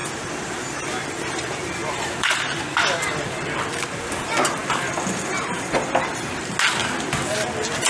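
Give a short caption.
Baseball bat striking pitched balls in batting practice.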